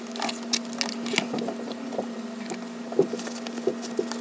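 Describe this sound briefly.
Hands handling things on a desk: plastic wrapping rustling and crinkling, with scattered small clicks and taps as items are moved and set down.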